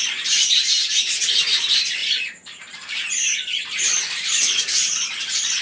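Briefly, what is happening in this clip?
A flock of budgerigars chattering: a dense, continuous stream of short, high chirps and squawks overlapping one another.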